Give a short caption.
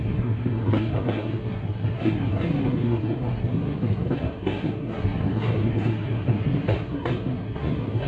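Brahmaputra Mail's passenger coaches rolling along the track: a steady rumble with the clickety-clack of wheels over rail joints, heard from the moving coach.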